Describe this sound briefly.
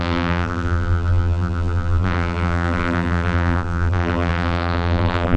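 Wind rushing over the camera microphone of a paraglider in flight, a loud, heavy low rumble.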